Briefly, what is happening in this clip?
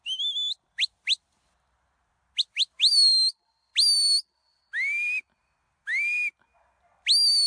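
Sheepdog handler's whistle commands to a working dog herding sheep: a series of about a dozen short whistle blasts, many rising sharply in pitch, some high and some lower, with short pauses between them.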